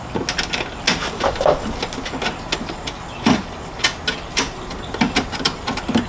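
Scattered, irregular clicks and light knocks of a BMW E46 M3 taillight unit and its mounting screws being handled and adjusted by hand, the sharpest about one and a half and three and a half seconds in.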